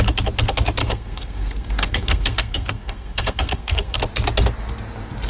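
Typing on a computer keyboard: quick runs of keystrokes with brief pauses between them.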